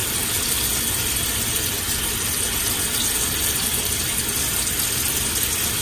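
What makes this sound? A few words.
water tap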